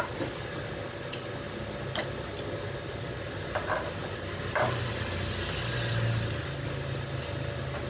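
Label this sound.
fuser unit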